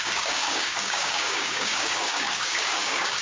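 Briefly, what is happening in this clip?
Water gushing out from under the loosened heating-element flange of an electric storage water heater and splashing into a bathtub below: the water left in the tank draining out.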